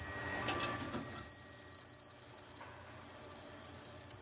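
High-pitched squeal from a button tool rough-turning aluminum on a Haas SL10 CNC lathe: one steady tone that breaks off at the start, and comes back about half a second in just after a short click. The squeal comes from a feed rate set too slow for the cut; 0.02 IPR should have been used.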